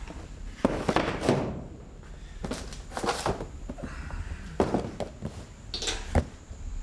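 Cardboard boxes being handled and set down: four or five bouts of scuffing, each with sharp knocks.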